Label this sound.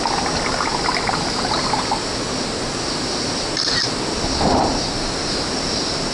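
camera shutter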